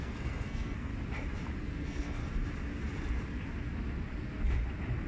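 Escalator running under the riders as a steady low rumble, with a single thump about four and a half seconds in.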